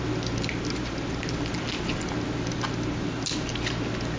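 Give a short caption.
Persian kitten chewing and crunching small treats, with sharp clicks of wooden chopsticks against a plastic food bowl scattered throughout.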